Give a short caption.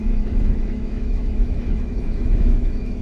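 MAN Lion's City G NG313 CNG articulated bus under way, its engine and Voith automatic gearbox giving a steady whine over a low rumble.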